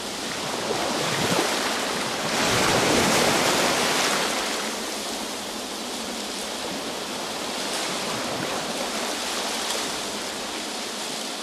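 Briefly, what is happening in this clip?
Ocean surf.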